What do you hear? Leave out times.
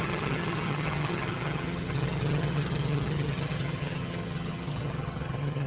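Single-cylinder engine of a two-wheel walking tractor (patpat) running steadily as it pulls a trailer loaded with hay bales.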